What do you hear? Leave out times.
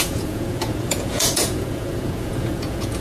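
Metal tubes and plastic fittings of a Graco Slim Spaces baby swing frame clicking and knocking irregularly as they are handled and fitted together, over a steady low hum.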